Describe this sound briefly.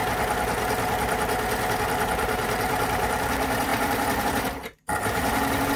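Baby Lock Euphoria coverstitch machine running steadily while sewing a narrow cover stitch, with a fast, even stitching rhythm.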